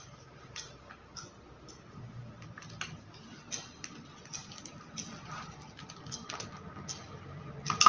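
Scattered light clicks, taps and crinkles from hands working ribbon and a hot glue gun on a wicker basket, with one sharper click near the end.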